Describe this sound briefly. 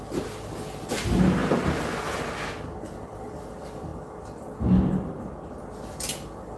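Scissors cutting hair: faint, sharp snips spaced irregularly, with a few louder dull knocks and rustles.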